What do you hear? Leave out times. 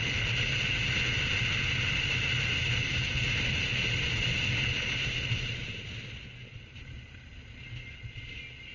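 BMW R1200GS boxer-twin motorcycle riding at road speed, its engine running under a loud, steady rush of wind over the camera.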